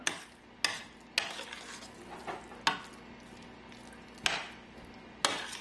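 Metal spoon stirring thick potato salad in a stainless steel pot, with several sharp clinks of the spoon against the pot at irregular intervals.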